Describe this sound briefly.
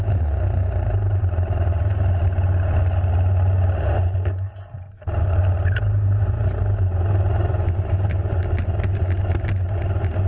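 Enduro motorcycle engine running under load off-road, its pitch rising and falling as the throttle opens and closes.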